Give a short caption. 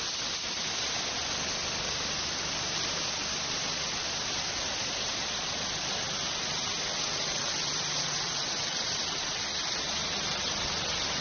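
A steady, loud hiss like static or rushing air, even throughout, with a faint low hum beneath it.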